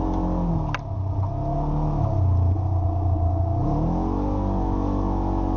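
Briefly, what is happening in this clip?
Polaris RZR side-by-side's engine pulling along a trail, its pitch rising and falling again and again as the throttle goes on and off, over a steady rumble from the drivetrain and tyres.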